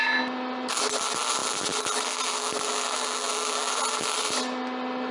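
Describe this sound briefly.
Arc welding with a stick welder: two bursts of steady crackling from the arc.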